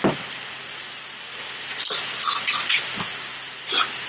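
A few scattered short clicks and knocks, with a small cluster about two to three seconds in: handling noise.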